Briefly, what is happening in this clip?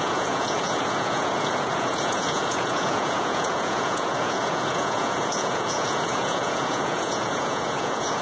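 Heavy rain falling steadily on garden leaves and a puddled yard.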